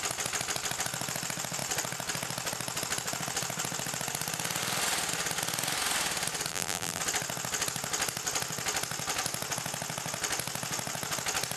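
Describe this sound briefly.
A Briggs & Stratton single-cylinder flathead four-stroke minibike engine is started.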